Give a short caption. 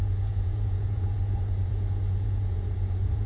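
JCB 436ZX wheel loader's Perkins 1006.6T turbo-diesel engine running under load as it pushes earth.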